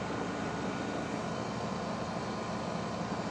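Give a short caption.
2012 Rheem 4-ton heat pump outdoor unit running steadily in cooling mode: the condenser fan's even rush of air with a low hum underneath.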